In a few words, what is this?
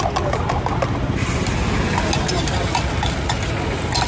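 frying egg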